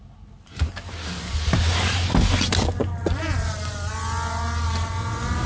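A few clicks and knocks, the loudest about two and a half seconds in, then a quadcopter drone's propellers whine over a low hum, the pitch wavering up and down.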